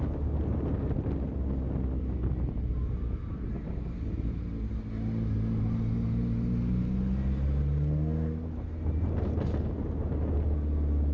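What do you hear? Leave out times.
Car engine and exhaust while driving, with road and wind noise on a camera held out of the car's window.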